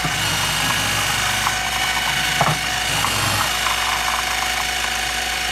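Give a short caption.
KitchenAid 14-cup food processor running, its motor whining steadily while cauliflower pushed down the feed tube is shredded. Irregular clattering knocks come as pieces hit the spinning disc.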